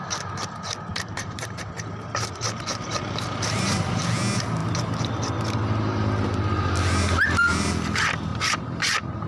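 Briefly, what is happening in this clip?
Knife scraping scales off a fish on a wooden board.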